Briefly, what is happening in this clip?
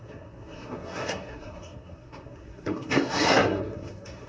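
Birmingham Stove and Range cast iron skillet being wiped down and handled on a gas grill's grate, excess seasoning oil being wiped off: a few rubbing, scraping sounds.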